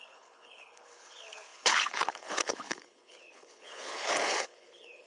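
Handling noise from a phone just taken out of the water: loud rushing, crackling bursts and sharp knocks, one swelling up about three and a half seconds in. Small birds chirp faintly between the bursts.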